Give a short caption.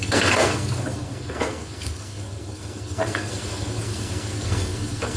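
Spaghetti frying in a pan over a gas flame with a steady sizzle.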